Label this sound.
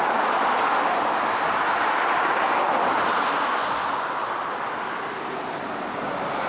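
engine noise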